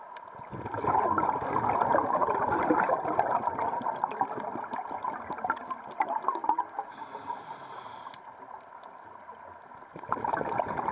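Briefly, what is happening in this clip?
Scuba breathing through a regulator underwater: a short hiss of inhaling.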